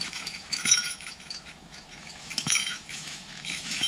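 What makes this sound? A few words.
footsteps in leaves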